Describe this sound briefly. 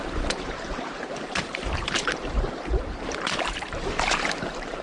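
A flooding brook rushing steadily as someone wades across it in rubber boots.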